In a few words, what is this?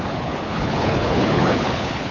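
sea waves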